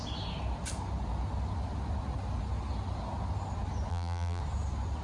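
Outdoor ambience: a steady low rumble of wind on the microphone, a single sharp click about a second in, and faint bird chirps in the second half. Right at the end comes the sharp crack of a golf club striking the ball on a punch-out shot.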